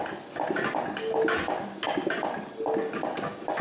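Land Rover 300Tdi diesel engine with no pistons fitted, turned over by hand at the crank: the fuel injection pump gives a quick, uneven series of knocks, about three a second, mixed with metallic rattle from the engine lifting frame. A short metallic ring sounds twice.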